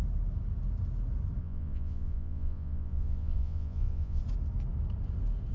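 Steady low road and engine rumble of a car being driven, with a few faint ticks.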